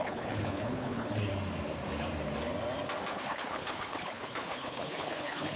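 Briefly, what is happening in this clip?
Drag-race cars' engines at a dirt-strip start line.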